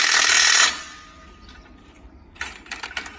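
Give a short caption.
Milwaukee cordless impact wrench hammering wheel nuts tight on a steel roller wheel hub.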